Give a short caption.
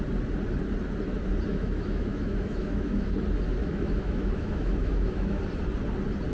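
Steady low vehicle rumble that keeps on evenly, with no distinct knocks or tones.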